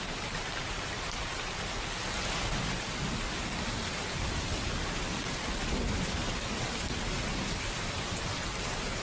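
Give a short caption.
Heavy rain falling steadily, with low rumbles of thunder swelling up several times.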